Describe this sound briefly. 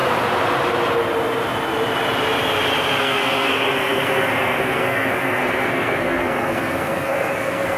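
Rubber-tyred Mexico City Metro train pulling into the platform.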